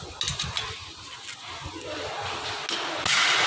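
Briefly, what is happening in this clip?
Hammer striking a hand impact screwdriver set in a screw of a car alternator's housing.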